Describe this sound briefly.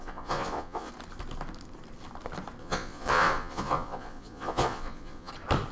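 Cardboard and plastic toy packaging rustling and scraping as a boxed doll is worked loose from its insert.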